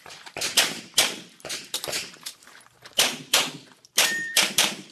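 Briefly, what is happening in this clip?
Tanfoglio Stock II 9mm pistol firing rapid shots, mostly in pairs, with short breaks between groups as the shooter moves between positions; each shot has a short echo.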